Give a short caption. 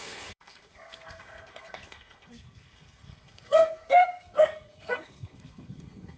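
Heavy rain pouring down on a muddy yard.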